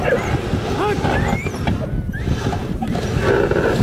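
Greenland sled dogs whining and yelping in short rising calls, mostly in the first two seconds, over a steady low rumble of the sled moving on the snow.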